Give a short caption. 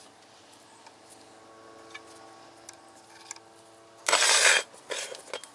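Metal clinks and knocks from the steel parts of an oil friction test rig being handled as its threaded lever arm and weight plate are fitted.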